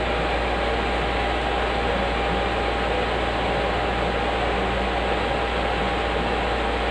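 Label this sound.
fan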